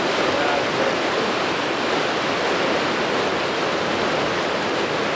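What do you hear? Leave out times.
Metolius River water rushing steadily, an even hiss of flowing water.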